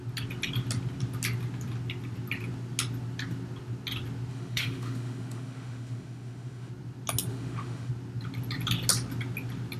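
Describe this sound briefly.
Typing on a computer keyboard: irregular, soft keystrokes, some in quick runs, over a steady low hum.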